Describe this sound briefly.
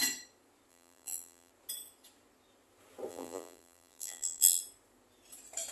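Scaly-breasted munia nestlings giving short, thin, high-pitched begging squeaks, about a dozen scattered irregularly.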